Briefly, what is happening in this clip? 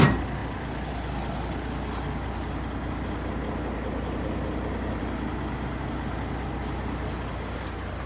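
Kenworth dump truck's diesel engine idling with a steady low drone.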